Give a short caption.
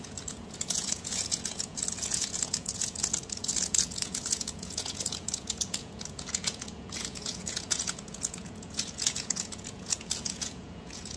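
Clear plastic treat bags crinkling and rustling as they are handled and filled by hand.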